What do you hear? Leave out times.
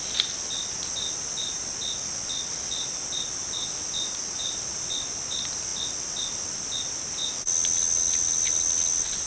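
Night insect chorus: a steady high-pitched trill of crickets and other insects.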